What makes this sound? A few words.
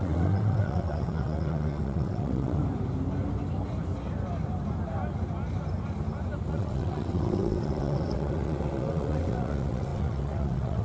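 car engine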